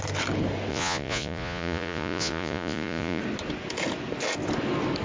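Scattered light clicks and knocks as plastic underbody panels and their fasteners are worked loose by hand and with a cordless ratchet under a car.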